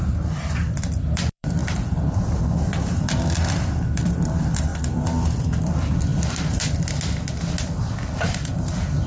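Wood logs burning in an open Big Green Egg kamado grill, crackling with irregular sharp pops over a low steady rumble.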